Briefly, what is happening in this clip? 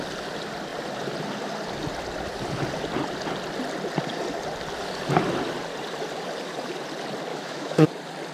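Creek water running steadily, with a few short, sharp knocks now and then.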